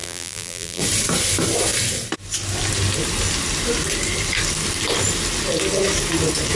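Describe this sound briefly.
Diced pork belly and onion sizzling in a hot nonstick wok.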